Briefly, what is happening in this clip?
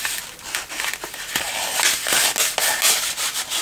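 A snip of scissors through twine.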